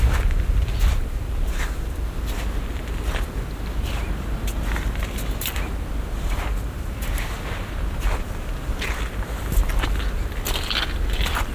gang durch und über schlickigen sand, nasse felsen, muschelreste, kleine steine be ebbe
fieldrecordings international:
social ambiences, topographic fieldrecordings
meeresufer